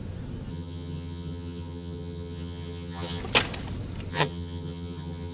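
A steady low drone and hiss on a bass boat, broken near the middle by two sharp knocks about a second apart.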